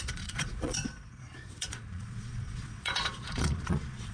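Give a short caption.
Torque wrench ratcheting as nuts on a wheel spacer are tightened to 130 ft-lb, with irregular metallic clicks and knocks over a steady low hum.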